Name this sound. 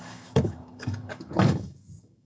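knocking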